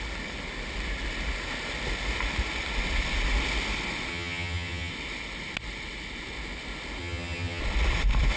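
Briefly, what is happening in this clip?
Rushing whitewater of a steep rocky rapid, a steady roar heard close up.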